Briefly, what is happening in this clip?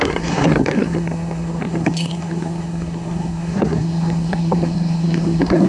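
Steady low hum of a Bestway sand filter pump running, heard under water in the pool, with scattered clicks and crackles of water moving over the microphone.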